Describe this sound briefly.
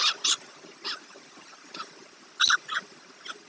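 White stork chicks in the nest giving short, high calls, several of them in quick pairs.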